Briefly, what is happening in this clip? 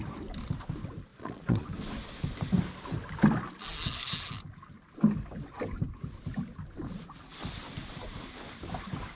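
Small boat on the water: irregular knocks and water sounds against the hull.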